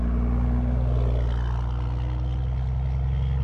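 1989 Dodge D250's 5.9-litre 12-valve Cummins turbo-diesel inline-six, fitted with a custom fuel pin and a 5-inch straight pipe into an 8-inch stack, driving past. The engine is loudest about a half to one and a half seconds in as the truck goes by, then carries on steadily as it pulls away.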